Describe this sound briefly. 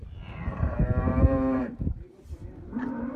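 Cattle mooing.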